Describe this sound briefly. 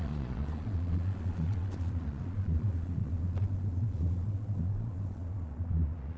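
A steady low rumbling drone under a hiss.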